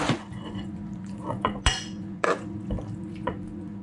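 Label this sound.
frying pan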